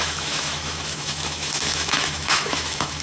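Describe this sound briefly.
Plastic bubble wrap crinkling and crackling as it is unrolled and flattened by hand.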